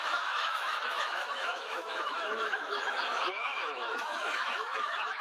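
Large studio audience laughing together after a punchline, a dense, sustained wave of crowd laughter.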